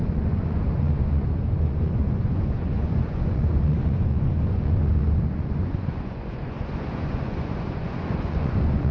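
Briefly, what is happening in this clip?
Wind buffeting the microphone: a loud, gusting rumble of rushing air with no distinct tones.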